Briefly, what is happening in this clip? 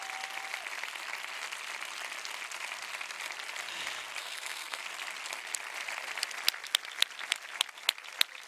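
Theatre audience applauding.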